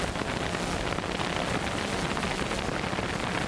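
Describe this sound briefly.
Steady wind noise rushing over the microphone.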